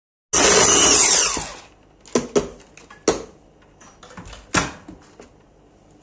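Electric stick blender running in liquid cake batter under a plastic splash guard, then winding down with a falling whine once it is switched off. A few sharp plastic clicks and knocks follow as the blender is set aside and the splash-guard lid is handled.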